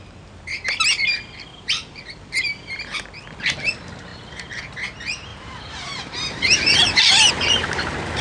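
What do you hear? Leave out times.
A flock of rainbow lorikeets calling with many short, irregular chattering calls while feeding on the ground.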